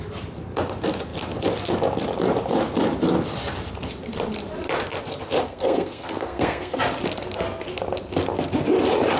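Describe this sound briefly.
Plastic and packing tape being peeled and torn off a cardboard shipping box, with crinkling and rustling as the parcel is handled. The sounds come in irregular short rips and scrapes.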